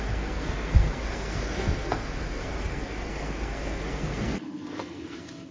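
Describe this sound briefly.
Wind blowing across the microphone over the rush of sea water streaming past a moving cruise ship's hull.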